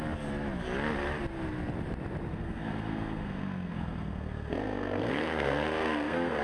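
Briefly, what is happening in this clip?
Motocross bike's engine revving hard and dropping back over and over as the rider accelerates, shifts and backs off for corners, heard close up from a helmet-mounted camera.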